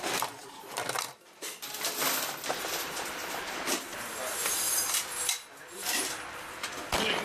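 Clattering handling noise and scattered sharp knocks from earmuff hearing protectors being handled close to the camera, with indistinct voices. A louder, sharper knock comes near the end.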